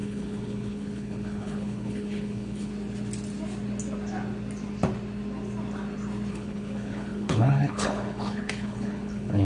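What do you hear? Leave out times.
A steady electrical hum with a pulsing low undertone throughout, broken by a few light clicks and knocks as seasoning shakers are handled and set down on a granite countertop.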